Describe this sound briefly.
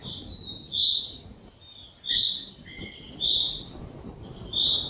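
Small birds chirping.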